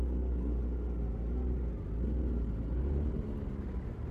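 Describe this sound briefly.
Inline-four superbike engines idling with a steady low rumble.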